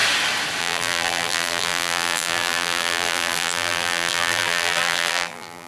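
Steady rushing hiss, like rain, with a few faint clicks, cutting off suddenly about five seconds in.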